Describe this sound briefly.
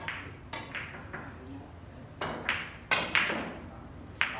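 Carom billiard balls clicking: about ten sharp ball-on-ball and cue-tip knocks, each with a short ringing tail.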